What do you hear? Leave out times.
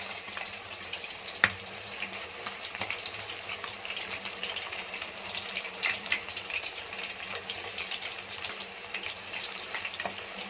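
Marinated chicken pieces deep-frying in hot oil in a steel kadai: a steady bubbling sizzle full of fine crackling pops.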